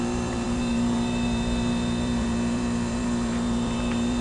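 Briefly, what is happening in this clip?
1988 Heil 2-ton heat pump outdoor unit humming steadily during its defrost cycle: a low, even hum from the running compressor.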